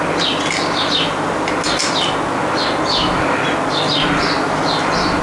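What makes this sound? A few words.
eggshell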